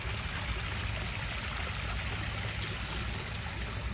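Small backyard pond waterfall splashing steadily over stacked stones into a koi pond.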